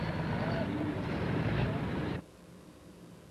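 Red International Harvester pro stock pulling tractor's diesel engine running loud on the track, with a track announcer's voice over it. It cuts off suddenly about two seconds in, leaving a faint steady hum.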